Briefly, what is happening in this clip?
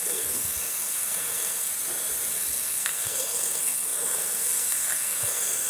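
Spatchcock chicken sizzling on a hot grill grate: a steady hiss.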